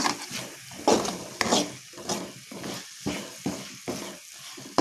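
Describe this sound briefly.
Steel spoon stirring and scraping peanuts frying in a spiced oil seasoning in a pan: quick irregular scrapes over a steady sizzle.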